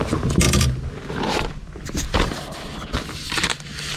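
Handling noises in a fishing boat: scattered knocks, clicks and rustles of gear being moved about. A faint, low, steady hum starts near the end.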